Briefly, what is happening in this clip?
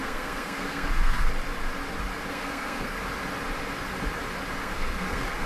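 Room noise: a steady hiss with a faint low hum, and an uneven low rumble that swells and fades, with no clear distinct event.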